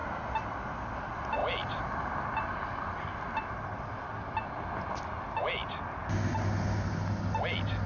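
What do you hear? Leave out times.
Road traffic passing a crosswalk.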